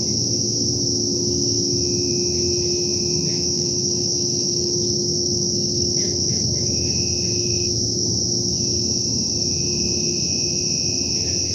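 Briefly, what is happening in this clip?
Steady, high-pitched insect chorus over a constant low industrial machinery hum with a steady droning tone.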